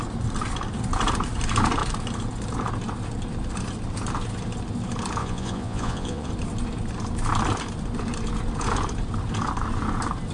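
Scania OmniLink city bus heard from inside while it drives: a steady low engine drone with irregular rattling and clicking from the body and fittings.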